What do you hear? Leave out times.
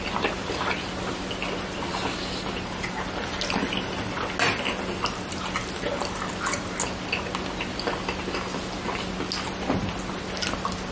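A person chewing and eating close to the microphone: scattered wet mouth clicks and smacks.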